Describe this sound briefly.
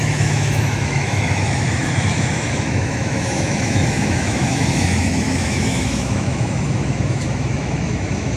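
Steady low rumble of motor traffic: a constant engine hum with road noise, with no single event standing out.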